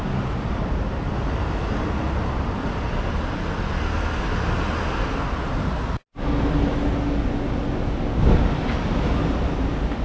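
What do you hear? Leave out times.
City street ambience: a steady wash of traffic noise with a low rumble.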